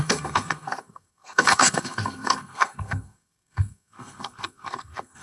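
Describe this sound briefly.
Fairly quiet typing on a computer keyboard: three or four runs of keystrokes with short pauses between them, as a password is typed in.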